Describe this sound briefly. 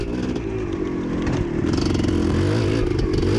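Dirt bike engine revving up and down over and over as the bike is ridden on a rough trail.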